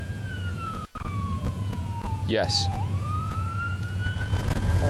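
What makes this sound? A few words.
siren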